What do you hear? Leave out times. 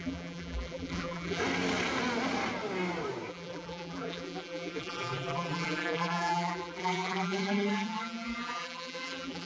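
An IndyCar's twin-turbo V6 accelerating away hard.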